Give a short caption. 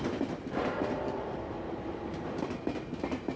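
GO Transit commuter train running past.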